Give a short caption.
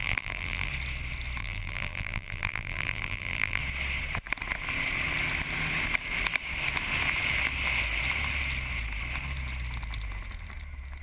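Motorcycle engine running on the move with wind rush over the camera, the engine note stepping up and down with the throttle through the curves.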